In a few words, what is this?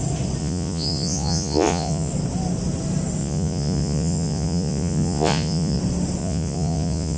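insects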